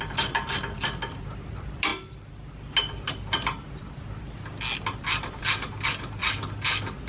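A hand socket ratchet wrench clicks in quick even runs as it turns out the bolts of a winch mounting plate. There is a short run at the start, a single loud sharp snap about one and a half seconds in, and another steady run of clicks from about four and a half seconds in.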